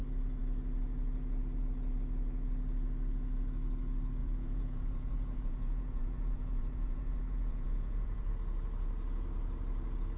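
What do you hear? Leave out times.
2003 Western Star quad-axle dump truck's Mercedes-Benz diesel engine idling steadily, heard from inside the cab.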